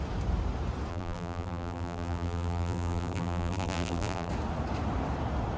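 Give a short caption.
Steady city street ambience: a continuous hiss over a low rumble, with a few faint clicks.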